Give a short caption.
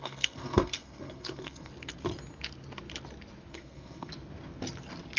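Close-up eating sounds of crispy pata, deep-fried pork leg: biting, chewing and crunching the crisp skin, with many short, irregular clicks and smacks as the meat is torn apart by hand.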